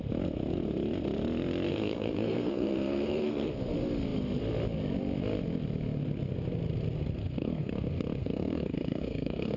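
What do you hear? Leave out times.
Motocross dirt bike engine under hard riding, revving up and dropping back over and over.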